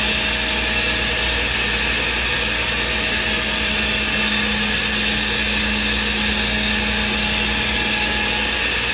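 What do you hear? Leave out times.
Thermwood CNC router spindle machining a block, with a steady whine over continuous machine noise that does not change in level.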